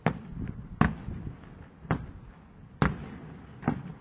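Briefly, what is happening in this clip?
Aerial fireworks shells bursting one after another, a steady series of sharp bangs with short echoes.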